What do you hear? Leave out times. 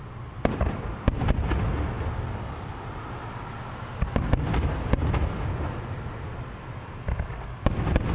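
Aerial fireworks shells bursting overhead: about a dozen sharp bangs at uneven intervals, each trailed by a low rumbling echo.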